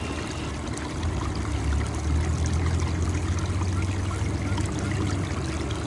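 Small creek trickling over rocks, a steady running of water.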